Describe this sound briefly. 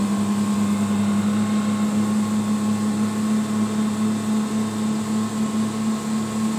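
Twin Yamaha 250 hp outboard motors running at speed on a speedboat.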